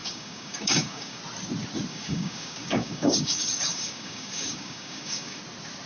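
Objects being handled and moved at a lectern: a few light knocks, the sharpest about half a second in, then a run of rubbing and bumping between about one and a half and three and a half seconds in, over quiet room tone.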